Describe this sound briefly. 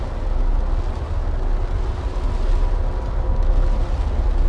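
Dark ambient film score: a deep, steady rumble with faint held tones above it.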